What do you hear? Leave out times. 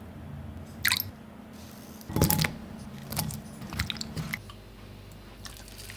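Kitchen prep handling sounds: wet squishing of thick mung bean batter being stirred with a spoon in a mixing bowl, and a few sharp taps and clinks of a spoon against bowls.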